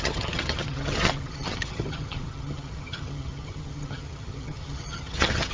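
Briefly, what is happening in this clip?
Plastic bag of frozen tater tots crinkling in several bursts as it is handled and tots are taken out by hand.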